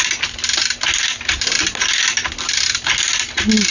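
Manual chain hoist lifting a heavy load: the steel chain rattles and the ratchet clicks in quick bursts as the hand chain is pulled hand over hand, a few bursts each second.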